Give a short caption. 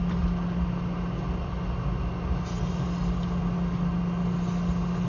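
Cabin noise of a Boeing 717-200 airliner taxiing: the rear-mounted Rolls-Royce BR715 turbofans give a steady low hum over a rumble.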